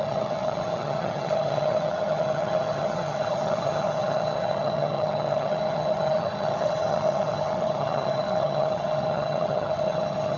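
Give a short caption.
Jet airliner engines running at idle on the apron: a steady whine over a constant rush.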